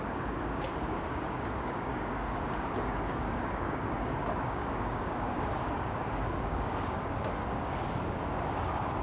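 Steady background rumble and hiss with a few faint small clicks.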